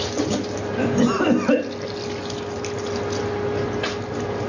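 Tap water running into a washbasin while a man rinses out his mouth under it, with a steady tone beneath the splashing.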